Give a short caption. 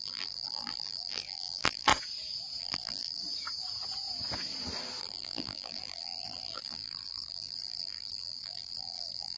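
Steady high-pitched drone of jungle insects, with a few sharp cracks and soft crunching from an Asian elephant chewing bamboo.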